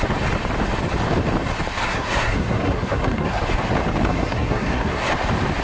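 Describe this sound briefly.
Moving Indian Railways express train heard from inside the coach: a steady, loud rush of running noise, with wind buffeting the microphone.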